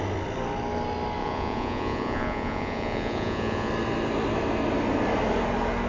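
Electric scooter riding along: a steady motor whine holding a few even pitches, over wind rumble on the microphone.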